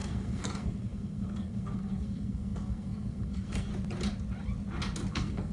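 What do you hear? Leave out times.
Truck engine rumbling low and steady, with scattered irregular clicks and ticks over it, heard through a security camera's microphone.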